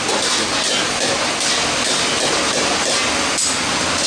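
Metal ladles knocking and scraping against steel karahi woks in irregular clanks, over a steady hiss of frying on gas burners.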